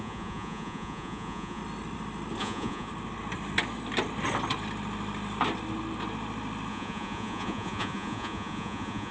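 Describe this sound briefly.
JCB backhoe loader's diesel engine running steadily while its steel digging bucket knocks and scrapes against rock slabs.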